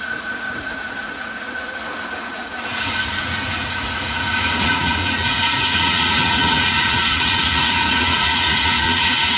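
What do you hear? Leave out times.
Hilti rig-mounted diamond core drill running with a steady whine.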